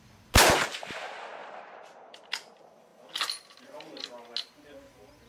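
A single rifle shot from a Weatherby bolt-action rifle in .243 Winchester about half a second in, with an echo that dies away over a second or so. A few sharp clicks follow.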